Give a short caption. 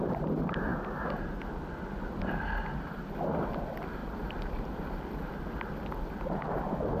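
Bicycle rolling along a leaf-covered dirt trail: tyres crunching over leaves and dirt, the bike rattling and knocking over the rough ground, with wind on the microphone.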